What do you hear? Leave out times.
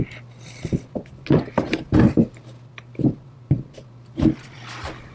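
Small metal parts of a cast-iron belt lacer clicking and knocking as they are fitted together by hand, a steel pin set into the lever.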